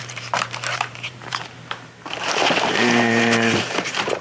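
Plastic wrapping and packing material crinkling and rustling as it is handled in a cardboard box: scattered rustles at first, then a denser stretch of crinkling with a brief squeak about three seconds in.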